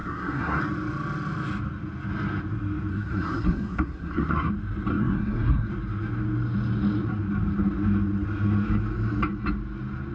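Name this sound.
vehicle engine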